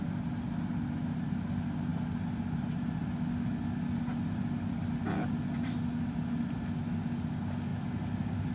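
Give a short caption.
Caterpillar hydraulic excavator's diesel engine running steadily as it digs and lifts buckets of earth, gradually getting louder as the machine comes closer.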